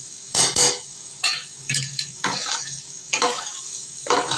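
Wooden spatula stirring and scraping egg masala in a kadhai, with irregular knocks against the pan (two sharp ones close together about half a second in) and the oily masala sizzling as it fries.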